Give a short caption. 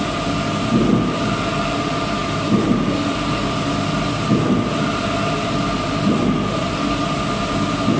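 Large-format inkjet printer printing a banner, its print-head carriage sweeping back and forth over a steady mechanical hum.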